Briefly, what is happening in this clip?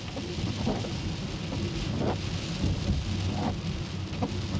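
Rain falling on a car's roof and windshield, heard from inside the car: a steady hiss with single drops ticking at uneven intervals, over a steady low rumble.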